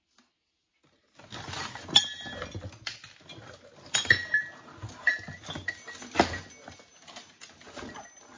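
Items being rummaged and pulled out of a cardboard box packed with tangled Christmas string lights and plastic bulbs: irregular rustling and clattering with clinks and several sharp knocks as a wicker basket is lifted out. It starts after about a second and a half of near silence.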